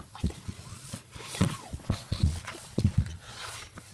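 A string of irregular soft thumps and rustles close to the microphone, some with a brief breathy hiss.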